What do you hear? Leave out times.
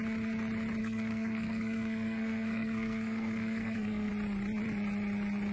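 Motorcycle engine held at high revs at full speed, a loud steady drone with wind rush.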